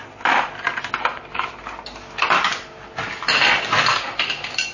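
Stiff clear plastic packaging being handled and opened, crackling and clicking in a run of short, sharp bursts.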